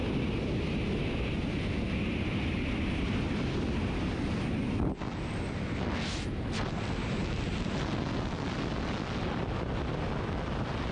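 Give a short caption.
Loud, steady rush of airflow buffeting the microphone of a camera worn by a wingsuit pilot in full flight.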